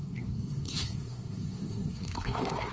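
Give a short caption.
Shallow seawater dripping and splashing lightly in a few short, separate bursts.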